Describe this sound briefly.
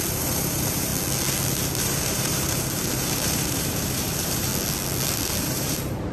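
MIG welder arc crackling and hissing as it lays a bead on a steel seat bracket.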